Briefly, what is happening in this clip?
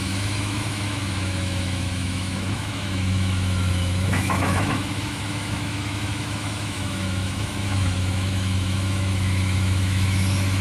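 Komatsu PC200-8 excavator's six-cylinder diesel engine running steadily as it digs, with a few knocks along the way.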